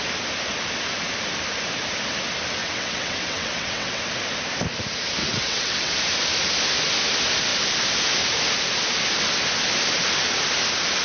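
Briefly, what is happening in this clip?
A small woodland waterfall cascading over boulders: a steady, loud rush of falling water, its tone shifting a few times.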